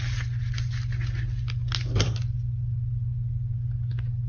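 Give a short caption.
Hands handling grosgrain ribbon and craft tools.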